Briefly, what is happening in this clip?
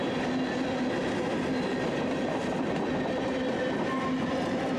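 Covered hopper cars of a grain train rolling past: steady, loud wheel-on-rail noise with a clickety-clack, and a steady low tone underneath.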